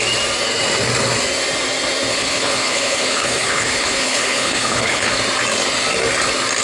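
Electric hand mixer running steadily, its beaters whisking thin, milky cake batter in a glass bowl.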